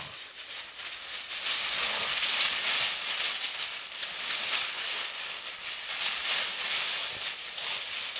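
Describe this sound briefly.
Entlebucher mountain dogs running and scuffling through a thick layer of dry fallen leaves.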